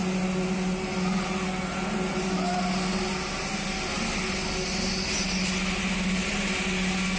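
Steady drone of heavy machinery running at a construction site, an even low hum over a broad hiss with no let-up.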